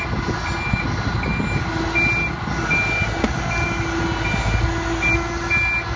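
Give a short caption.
Backup alarm of an IHI IC70 crawler carrier beeping in a steady, evenly spaced rhythm as the machine reverses up a lowboy trailer's ramps, over the steady hum of its engine running.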